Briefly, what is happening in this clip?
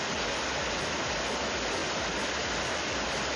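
River in spate: a loud, steady rush of churning floodwater.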